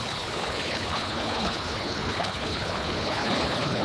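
Steady sea ambience: an even wash of water and light wind, with no distinct events.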